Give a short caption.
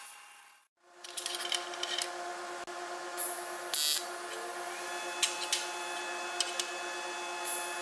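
Belt sander running while an aluminium sheet is sanded against its belt.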